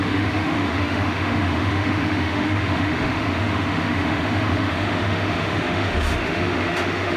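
Steady electrical hum at mains frequency and its overtones from a cupboard of three electromechanical rotating-disc kWh meters under load. A single knock comes about six seconds in, with a faint tick about a second later.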